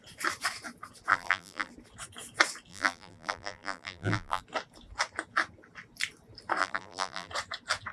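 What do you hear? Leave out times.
Close-miked eating: a person chewing and lip-smacking mouthfuls of rice eaten by hand, a rapid, irregular run of wet mouth clicks with a few soft low thumps here and there.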